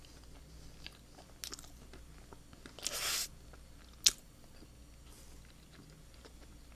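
Close-up mouth sounds of a person chewing a bite of a creamy peanut-butter doughnut: soft wet clicks and smacks, with a short hiss about three seconds in and a sharp click just after.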